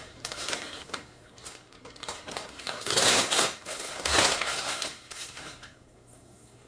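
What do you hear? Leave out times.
Paper fast-food bag and food wrappers rustling and crinkling as food is taken out, with many small clicks and taps.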